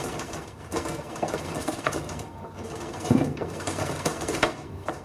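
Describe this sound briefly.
Height-adjustment crank of a DeWalt DW734 benchtop thickness planer turned by hand, raising or lowering the cutterhead carriage.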